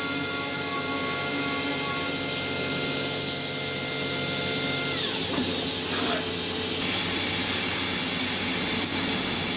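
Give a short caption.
Kitamura Mycenter HX250G horizontal machining center milling a metal workpiece.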